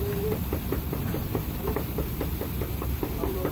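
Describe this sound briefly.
Large taco knife chopping meat on a wooden chopping block, a quick steady run of knocks, over a steady low rumble.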